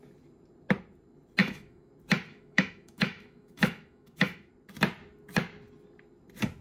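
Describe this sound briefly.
Chef's knife chopping garlic cloves on a cutting board.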